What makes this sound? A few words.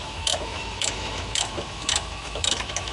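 ratchet wrench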